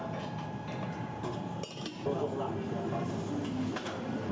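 Bowls, dishes and utensils clinking and knocking in a busy noodle-shop kitchen, with a sharp knock about two seconds in and another near four seconds.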